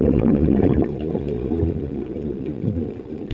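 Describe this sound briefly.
A Snuba diver's regulator releasing exhaled bubbles underwater.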